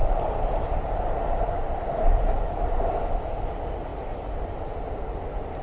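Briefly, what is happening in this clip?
A train running along the line.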